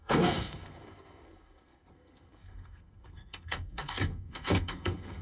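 A single gunshot about half a second in, its report dying away over about a second; the shooter says afterwards that he hit the hog. An irregular run of quick clicks and knocks follows over the last two seconds.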